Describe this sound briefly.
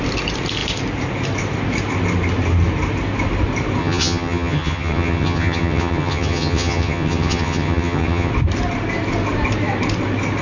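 Plastic mirror cube being twisted by hand: scattered soft clicks as its layers turn, over a steady low room hum.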